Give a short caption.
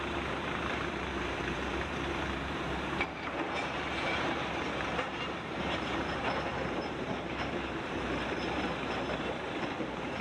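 Loaded HOWO 8x4 dump truck driving on a gravel quarry haul road, its diesel engine running steadily under the noise of the truck on the move.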